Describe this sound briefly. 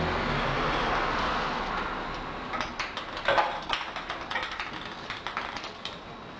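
Light, irregular clicks and taps of a small plastic Kinder Surprise capsule knocked about on a tiled floor by a playing kitten.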